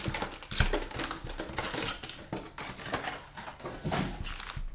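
Trading-card pack wrappers crinkling and tearing as the packs are opened by hand, an irregular rustling with a sharper snap about half a second in.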